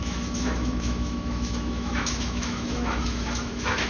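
A dog sniffing in short, faint snuffs, several a second, while searching for a hidden scent on a nose-work search.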